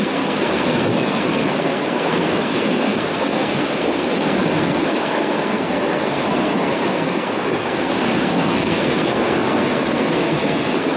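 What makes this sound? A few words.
river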